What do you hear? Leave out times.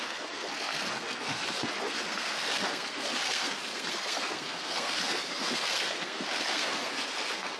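Rushing river water, a steady splashing noise that swells and ebbs irregularly.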